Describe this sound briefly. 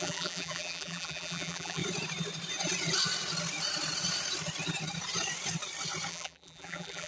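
Cordless impact driver spinning a nylon cup brush that scrubs stripper-softened old finish out of carved wood, the motor whirring with the bristles working against the carving. It stops briefly several times as the trigger is let off and picked up again.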